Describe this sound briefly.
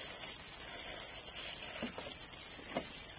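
Steady, high-pitched chorus of insects, unchanging throughout. A few faint clicks and rustles of plastic bag and plastic parts being handled sound over it.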